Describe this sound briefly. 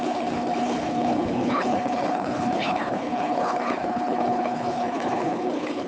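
Motorboat engine running steadily at speed, with rushing water and wind noise on the microphone. A few brief, high rising cries come from the people riding the towed tube.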